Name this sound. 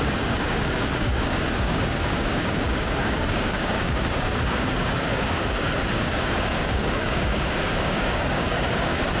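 waterfall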